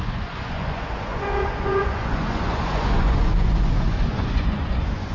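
Street traffic running steadily past, with a vehicle horn giving two short toots about a second in. A passing vehicle's low rumble swells a few seconds later.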